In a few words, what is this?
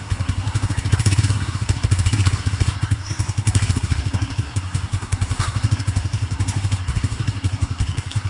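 motorcycle engine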